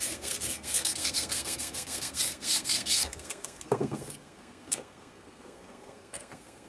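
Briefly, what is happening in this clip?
Hand sanding of an aluminium plate clamped in a vise: abrasive rubbed back and forth in quick, even strokes. A few short passes come first.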